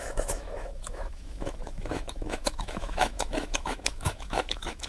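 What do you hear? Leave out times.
Close-miked eating sounds: wet chewing and slurping of spicy wide starch noodles.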